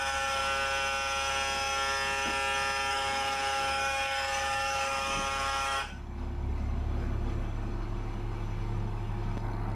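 School bus emergency exit door alarm buzzing loudly and steadily, the warning that the rear emergency door is unlatched; it cuts off suddenly about six seconds in. Underneath, the DT466E diesel engine idles steadily, and a single sharp click comes near the end.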